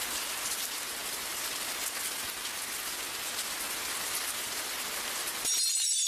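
Steady rain hiss. Near the end it gives way suddenly to a bright crash with high ringing tones that die away.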